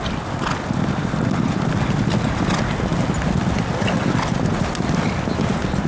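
Hoofbeats of several polo ponies cantering on arena dirt, a dense run of thuds, with a single sharp knock about one and a half seconds in.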